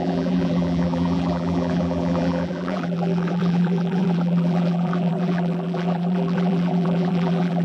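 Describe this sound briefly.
Electric motor of a homemade wooden tobacco shredder, rated 2800 RPM, running at full speed with a steady hum over a rushing noise as dry tobacco is fed through and chopped. The pitch holds steady.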